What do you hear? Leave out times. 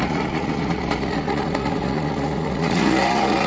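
Portable fire pump's engine running loud and steady.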